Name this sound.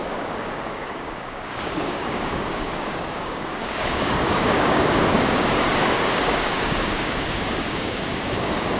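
waves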